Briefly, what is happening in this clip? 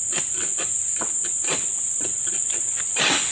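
Steady high-pitched drone of insects, with five sharp knocks or thuds scattered through it.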